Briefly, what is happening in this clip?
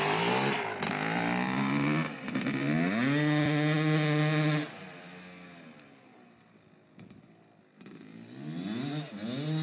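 Yamaha YZ250 two-stroke dirt bike engine revving hard as the bike pulls away.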